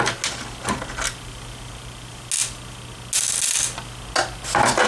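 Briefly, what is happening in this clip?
Scattered clicks, taps and knocks of a plastic solar light housing being handled and opened on a desk.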